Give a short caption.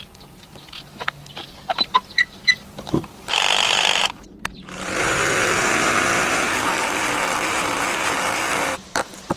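Kitchen handling sounds of raw beef marrow bones and metal cookware: scattered knocks and clatter.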